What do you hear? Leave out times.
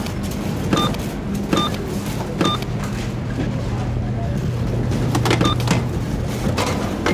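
Supermarket checkout barcode scanner beeping as items are scanned: six short beeps at uneven intervals, among the knocks of groceries set down on the counter, over a steady low hum.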